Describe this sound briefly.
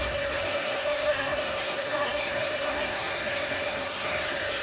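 A 5-in-1 hot air brush styler, a Dyson copy, blowing steadily with a constant whine as it is brushed through long hair.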